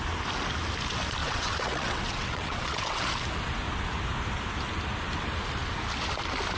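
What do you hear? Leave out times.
Wind buffeting the microphone in a steady low rumble over lapping water, broken by bursts of splashing at the surface from a hooked striped bass being played.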